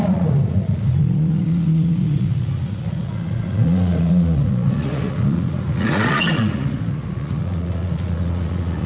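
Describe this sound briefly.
Sports car engines revving and passing one after another at low speed, their pitch climbing and falling again and again.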